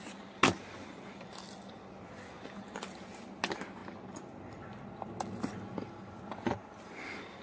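Hands handling sliced parizer and white wrapping paper on a wooden table, making a few faint scattered clicks and crinkles over a quiet background. The loudest click comes about half a second in.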